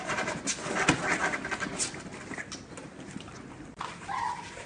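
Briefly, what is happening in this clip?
Four-week-old puppies playing and scrambling about on foam floor mats.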